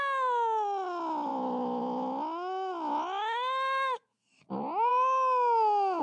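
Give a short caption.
Angry domestic cat yowling: two long, drawn-out caterwauls that dip and rise in pitch.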